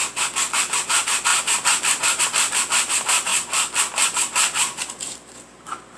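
Folded sandpaper rubbed quickly back and forth by hand on a small piece of wood, about six scratchy strokes a second, stopping about five seconds in.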